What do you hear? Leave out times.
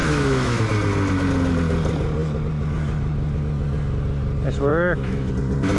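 Polaris 850 two-stroke snowmobile engine under way, heard close from the rider's seat. Its pitch rises and falls with the throttle several times.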